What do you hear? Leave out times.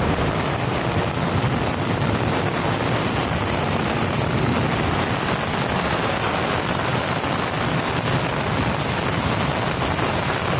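Heavy rain with muddy runoff water rushing down a rocky slope: a loud, steady, dense rushing noise.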